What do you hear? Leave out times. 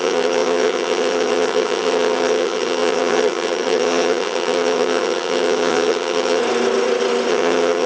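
Drill press motor running steadily while a Forstner bit bores a hole into a small wooden perch boss.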